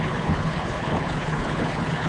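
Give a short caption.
Steady drone of a car's engine with tyre noise on a wet road, heard from inside the cabin.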